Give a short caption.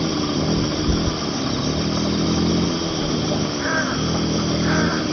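A steady chorus of crickets and other insects trilling, high-pitched.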